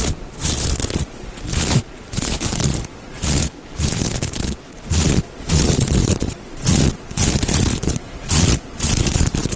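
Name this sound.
scrubbing pad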